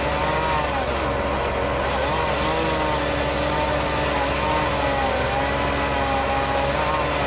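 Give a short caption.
Chainsaw running and cutting into a tree trunk, its pitch wavering up and down as it bites, over the steady drone of a bucket truck's engine.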